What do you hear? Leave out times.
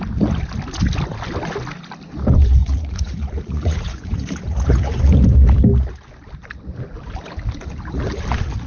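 Kayak paddling: the paddle blades dip and splash in calm water.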